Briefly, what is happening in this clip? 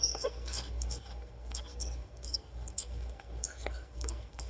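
African grey parrot making soft, short falling squeaks and a brief high note among many quick clicks: the sound she makes when she is happy and wants affection.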